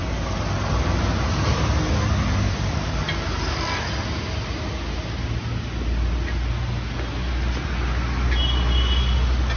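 Street traffic noise: a steady low engine rumble that grows louder about halfway through, with a brief high-pitched beep near the end.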